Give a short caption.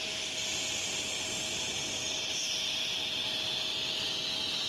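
Jet aircraft engine running on the apron: a steady high whine and hiss with a faint underlying tone, its pitch bands slowly drifting.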